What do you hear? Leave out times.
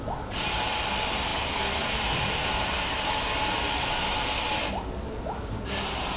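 A pair of 100 rpm Johnson geared DC motors driving a small wheeled robot, a steady whir.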